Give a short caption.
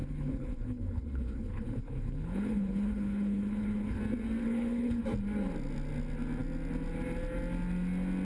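Renault Clio 16S rally car's 16-valve four-cylinder engine at hard throttle, heard from inside the cabin, pulling through the gears.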